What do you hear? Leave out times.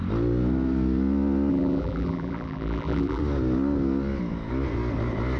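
Dirt bike engine ridden hard on a trail, the pitch climbing and dropping over and over as the throttle is opened and closed and the bike shifts gears.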